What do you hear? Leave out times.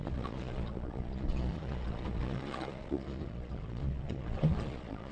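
Steady low rumble of a fishing boat at sea, with scattered light knocks and clicks and some wind on the microphone.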